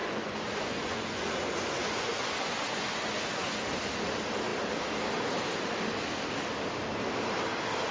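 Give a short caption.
Double-stack container freight train rolling past: a steady, loud rumble of steel wheels and well cars on the rails.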